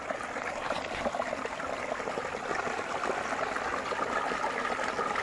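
Spring water trickling in a small spring-fed brook, running steadily and growing a little louder.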